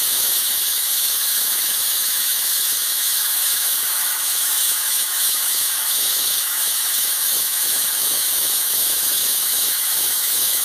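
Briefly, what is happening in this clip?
Slurry (wet abrasive) blasting: a steady, loud hiss of the blast nozzle spraying a water-and-abrasive slurry against a painted concrete wall to strip the paint, with a fine crackle from the grit hitting the surface and an engine running underneath.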